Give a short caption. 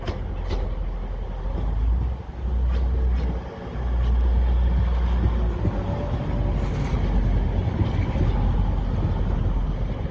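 A TransPennine Express Class 185 diesel multiple unit passing close by, its underfloor diesel engines rumbling.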